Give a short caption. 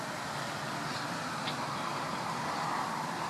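Steady rushing background noise with a few faint high bird chirps.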